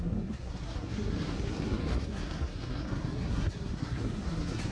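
Tractor engine chugging steadily with a rapid, even low pulsing, heard from aboard while it drives over a rough dirt track.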